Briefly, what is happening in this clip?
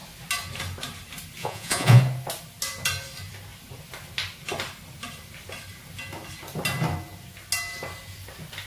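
Metal ladle scraping and knocking against a stainless-steel wok as fried pork belly pieces are lifted out of the oil, in irregular clinks with a couple of louder knocks, over the light sizzle of the frying oil.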